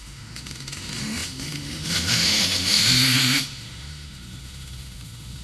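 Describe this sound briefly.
Motocross dirt bike engines running on a dirt track, their pitch rising and falling.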